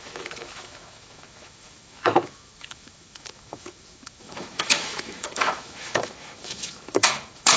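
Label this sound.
door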